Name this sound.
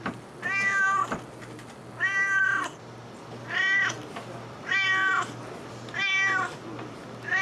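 cat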